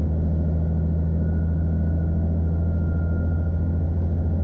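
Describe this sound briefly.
Cabin noise inside an Iarnród Éireann Class 2600 diesel multiple unit under way: the steady drone of its diesel engine with the rumble of the wheels on the rails.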